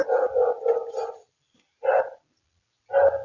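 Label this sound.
dog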